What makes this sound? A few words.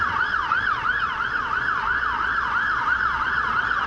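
fire engine siren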